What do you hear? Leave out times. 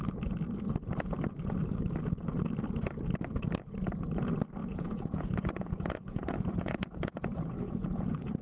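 Mountain bike rolling over a rough dirt and stony track, heard from a bike-mounted camera: steady wind rush and tyre rumble with constant small knocks and rattles from the bike and mount.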